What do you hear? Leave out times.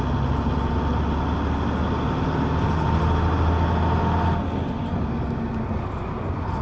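Leyland Atlantean's rear-mounted Leyland 680 diesel engine, heard from the back seat just above it, pulling steadily with a constant whine.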